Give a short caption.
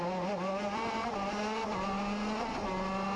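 Onboard sound of a Vortex RVXX 125cc two-stroke KZ shifter kart engine at racing speed, its note rising and falling over and over as it accelerates out of corners and drops off into them.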